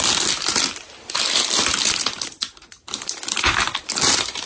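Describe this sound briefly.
Clear plastic packaging bags crinkling and rustling as they are handled and pulled open, with sharp tearing crackles.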